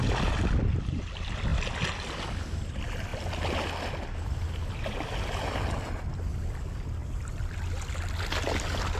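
Wind buffeting the microphone in a steady low rumble, with harbour water lapping and washing in irregular surges.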